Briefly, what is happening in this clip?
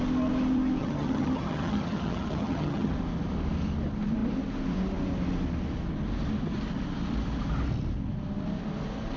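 Car engine heard from inside the cabin while driving hard on a race track, its note rising and stepping with throttle and gear changes, over steady road and wind noise.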